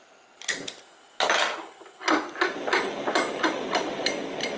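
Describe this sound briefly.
Bunsen burner being lit: a couple of knocks.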